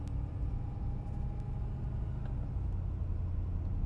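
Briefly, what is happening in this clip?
2017 Ford 6.7 L Power Stroke V8 turbodiesel under way, heard from inside the cab: a steady low engine drone with turbo and intake noise over it, louder with the No Limit Fab Stage 2 air intake fitted.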